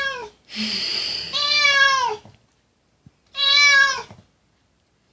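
An agitated orange tabby cat meowing three times, each a drawn-out call that falls in pitch at the end, the second one starting with a breathy, raspy sound.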